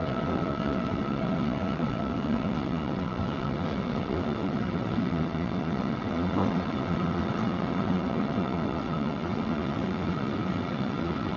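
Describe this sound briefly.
Electric-hauled intermodal freight train of pocket wagons carrying semi-trailers rolling steadily past.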